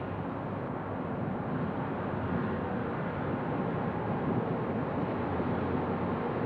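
Steady rushing engine and road noise of a car driving at night, with a low hum underneath, growing slowly a little louder.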